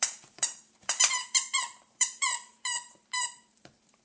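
A dog's squeaky plush toy squeaking in a quick run of about ten short, high-pitched squeaks, each sliding slightly down in pitch, as the dog bites and chomps on it.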